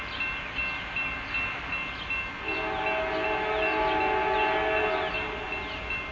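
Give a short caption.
Grade-crossing warning bell ringing in fast, even strokes as the gates come down.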